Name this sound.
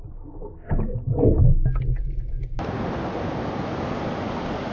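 water splashing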